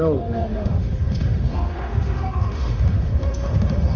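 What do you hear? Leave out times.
Basketball game in a large gym: a basketball bouncing on the hardwood court as players dribble, with shouted voices from players and spectators, and several brief curving high squeals over the steady rumble of the hall.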